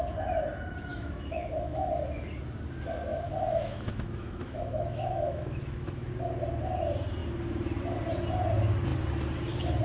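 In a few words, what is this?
dove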